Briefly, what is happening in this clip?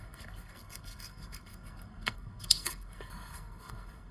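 Small hand-work sounds: scattered light clicks, scratches and rubbing as small tools and parts are handled.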